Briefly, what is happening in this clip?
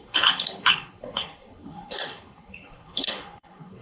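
Computer mouse buttons clicking while placing control points of a curve.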